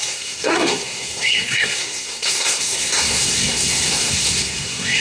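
Caged cockatiels giving short chirps every second or two, with one louder, fuller call a little over half a second in. A hissing rustle runs through the middle couple of seconds.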